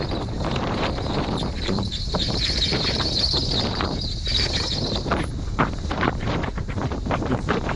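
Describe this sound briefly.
Strong wind buffeting the microphone in steady gusts, over the low running of an off-road buggy's engine as it crawls slowly up a rock ledge.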